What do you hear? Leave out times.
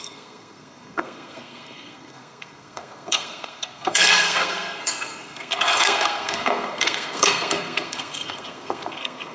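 Metal clicks and clinks of a steel engine crash bar, its threaded rod and spacer being handled and fitted to the motorcycle's frame mount.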